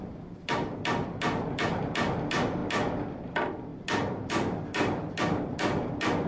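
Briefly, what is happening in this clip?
Hammer driving nails into wooden boards.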